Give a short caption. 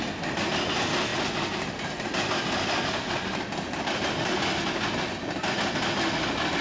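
Covered hopper cars of a CSX mixed freight train rolling past, steel wheels rumbling on the rails.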